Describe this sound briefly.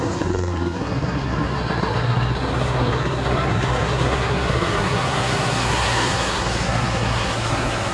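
Heavy diesel show trucks driving past one after another on loud open exhausts.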